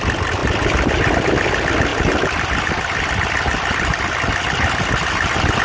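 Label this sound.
diesel engine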